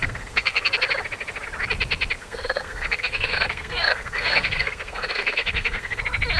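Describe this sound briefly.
Frogs croaking.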